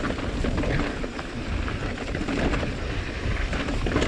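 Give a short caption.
Mountain bike ridden fast down a dirt and rock singletrack: tyres rolling over dirt and stones, with frequent knocks and rattles from the bike over bumps and wind buffeting the camera's microphone.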